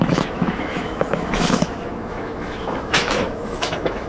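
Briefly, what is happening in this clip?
Footsteps and handling knocks on a hardwood floor: scattered light thumps and clicks.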